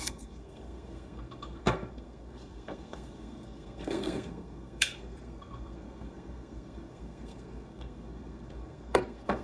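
A wood-fired ceramic teacup is set down on a slatted wooden tea tray with a single knock about one and a half seconds in. Tea is then poured into it from a glass pitcher in a brief splash, and a few quick clinks come near the end as the pitcher is put back.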